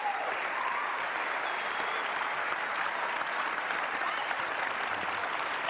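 Studio audience applauding steadily, with a few drawn-out cheers rising above the clapping.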